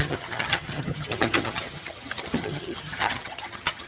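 Domestic pigeons cooing inside a loft, with a few sharp clicks.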